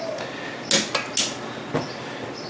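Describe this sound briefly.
Metal hand tools clinking and tapping against the valve stem and alloy rim of a wheel: an irregular run of sharp clinks, some with a short ring.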